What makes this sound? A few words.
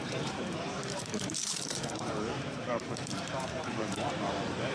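card packaging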